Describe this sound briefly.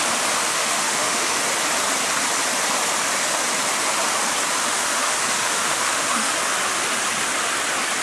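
Water of a rock-lined stream rushing and splashing over stones, a steady rush.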